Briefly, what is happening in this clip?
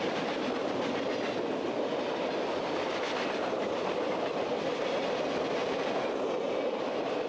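Freight train cars rolling past close by.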